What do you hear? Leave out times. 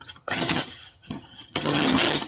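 Utility knife slicing through the packing tape on a cardboard shipping box.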